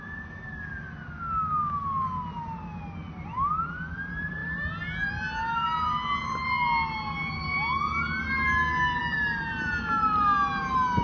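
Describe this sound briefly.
Pierce Impel pumper fire engine running on an emergency response.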